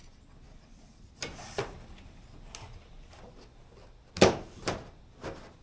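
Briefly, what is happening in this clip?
A few light taps and clicks as plastic line-set cover pieces are fitted.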